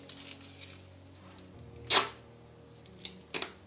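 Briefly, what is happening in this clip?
Gloved hands handling an ASUS ROG RTX 4090 graphics card and peeling protective plastic film off its shroud: irregular plastic crackles and sharp clicks.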